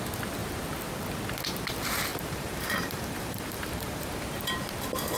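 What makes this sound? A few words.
utensils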